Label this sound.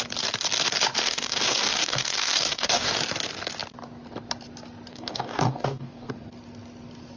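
plastic packaging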